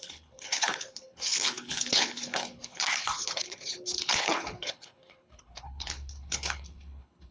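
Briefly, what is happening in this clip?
Foil Magic: The Gathering collector booster pack wrapper crinkling and tearing as it is opened by hand.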